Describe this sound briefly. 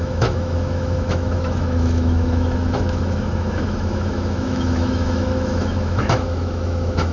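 Hyundai crawler excavator's diesel engine running steadily under load, with a higher hum that comes and goes as the machine works and scattered sharp clicks throughout.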